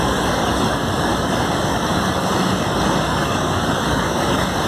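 Steady rush of a river in flood, muddy floodwater surging past in an even, unbroken noise.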